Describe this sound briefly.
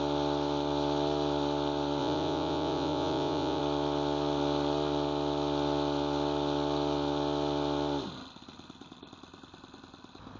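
Saito FA-62 four-stroke glow engine on a model plane running close by.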